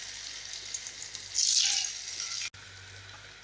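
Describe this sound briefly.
Balls of moong dal (green gram) fritter batter sizzling as they deep-fry in hot oil in a kadai, a faint steady hiss. The sizzling surges a few times as fresh balls of batter are dropped in.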